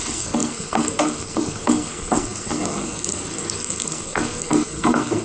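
Cashew nuts frying in hot ghee in a non-stick pan: a faint steady sizzle, with the short scrapes and taps of a wooden spatula stirring them at irregular moments.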